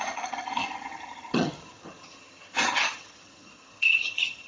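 Light kitchen handling sounds of a metal measuring spoon and a small glass salt jar. A clink leaves a ringing tone that fades over about a second and a half, followed by a soft knock, a brief scrape, and two sharp clinks near the end, the first with a high ring.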